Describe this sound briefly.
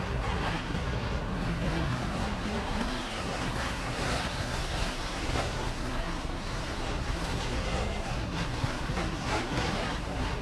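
Double-stack intermodal freight train rolling past at close range: a steady rumble of steel wheels on rail, with a run of clicks as the wheels cross rail joints.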